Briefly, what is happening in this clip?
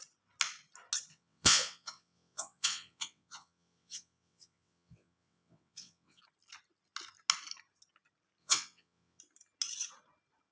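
Eating sounds: close chewing and mouth clicks, with a metal fork and spoon clinking and scraping on a plate as rice is scooped up, in irregular runs of short sharp clicks with a few brief pauses.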